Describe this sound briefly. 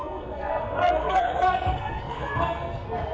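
Basketball game sound in an echoing gym: a crowd shouting and cheering over a ball being dribbled on the hardwood floor.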